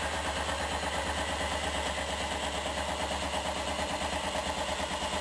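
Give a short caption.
Rhombic-drive Stirling engine, pressurized to 30 psi, running fast with a rapid, even mechanical clatter while the battery still drives its generator as a starter motor.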